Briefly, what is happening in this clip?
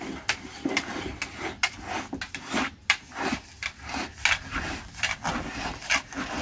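Heavy plastic birdbath parts being twisted and fitted together: a run of irregular light clicks, knocks and scraping rubs as the bowl and column pieces are handled.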